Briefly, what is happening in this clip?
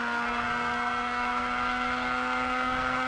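Toyota Camry V6 with a straight-pipe exhaust, pulling at full throttle.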